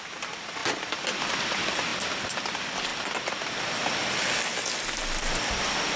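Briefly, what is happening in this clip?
Steady hiss of rain falling.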